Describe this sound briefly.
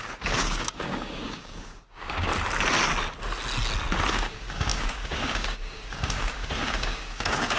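Mountain bike tyres rolling and skidding over loose dry dirt, loudest in swells each time the rider passes close by.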